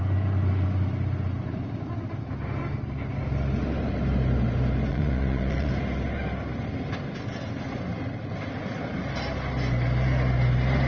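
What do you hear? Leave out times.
Trucks driving slowly along a dusty dirt road: a steady low engine hum that shifts in pitch now and then, with tyre and road noise.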